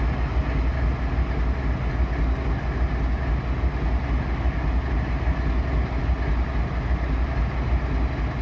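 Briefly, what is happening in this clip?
GE ES44AC diesel-electric locomotive's GEVO-16 V16 four-stroke diesel engine idling steadily. Its sound sits mostly in the low bass and holds an even level, with no change in engine speed.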